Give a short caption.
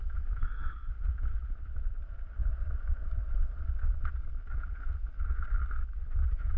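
Mountain bike descending a rocky singletrack, heard from a camera riding on the bike or rider: heavy wind rumble on the microphone, a steady buzz that cuts out briefly a few times, and a few sharp knocks as the bike hits stones.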